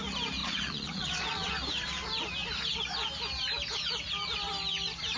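A flock of chickens calling: many overlapping high, falling peeps, with a hen's quick run of repeated clucks through the middle, over a low steady hum.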